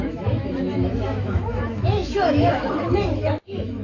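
Several people talking at once, an overlapping chatter of voices with no single clear speaker. It cuts out abruptly for a moment near the end.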